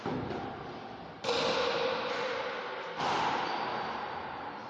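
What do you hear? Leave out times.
Pala goma argentina rally: the rubber ball cracking off wooden paddles and rebounding off the court walls, sharp hits that ring on in the large echoing court.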